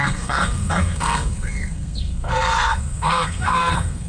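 A flock of domestic geese honking: a run of short honks, one after another, with one longer honk about halfway through.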